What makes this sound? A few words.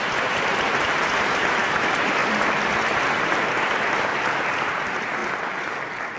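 audience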